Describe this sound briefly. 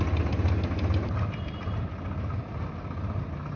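Swaraj 735 XT tractor's three-cylinder diesel engine running as the tractor is driven.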